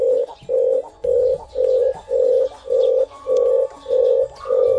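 Caged red collared dove cooing: a long run of evenly spaced, low 'kuruk' notes, a little under two a second, each short and steady in pitch.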